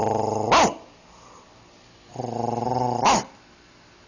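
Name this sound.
dog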